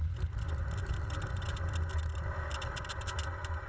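Ural M-62 sidecar motorcycle's flat-twin engine running steadily as it rides along, a low, even drone.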